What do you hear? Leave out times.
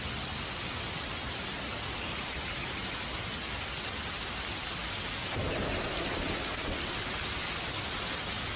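Heavy rain pouring steadily, with thunder.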